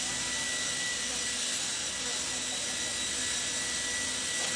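Multi rip saw running: a steady, loud machine whine with a high steady tone, stepping up in loudness just after the start.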